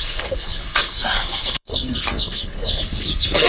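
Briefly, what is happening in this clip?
Chickens: a run of many short, high peeps and clucks, with a few scattered knocks.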